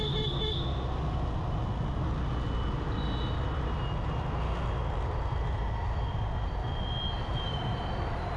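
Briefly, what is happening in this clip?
Motorcycle riding through traffic: steady low rumble of wind, road and engine noise.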